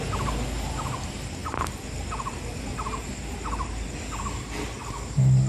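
Rhythmic chirping of a small calling animal: short pulsed chirps repeating about twice a second. A single sharp click comes about two seconds in, and a steady low hum starts near the end.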